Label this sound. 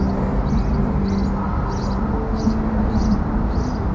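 bird, puppy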